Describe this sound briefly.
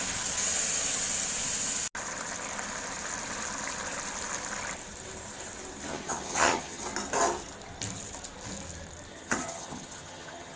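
Tomato puree sizzling loudly in hot oil and onion masala in a metal kadhai.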